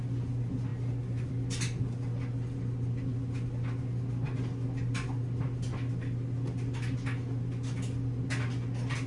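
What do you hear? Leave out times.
Steady low hum of a running laundry machine, with frequent short clicks and knocks as towels and sheets are handled and loaded.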